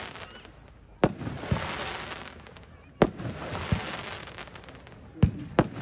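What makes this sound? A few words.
fireworks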